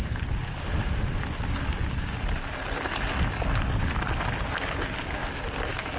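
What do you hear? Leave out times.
Wind buffeting the microphone as a mountain bike descends a rocky dirt singletrack, with tyres crunching over loose rock and the bike clicking and rattling over bumps.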